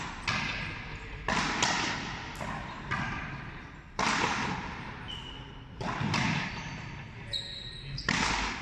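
Frontenis rally: the rubber ball cracking off the players' rackets and the front wall about once a second, each hit ringing on in the echoing frontón hall.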